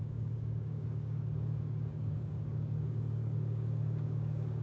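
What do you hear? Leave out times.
Boat motor running steadily at cruising speed, a constant low drone.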